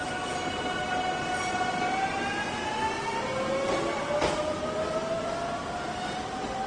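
Electric express train pulling out of the station, its motors whining in several tones that climb steadily in pitch as it gathers speed, over the rumble of wheels on rail. A single sharp clack comes a little past halfway.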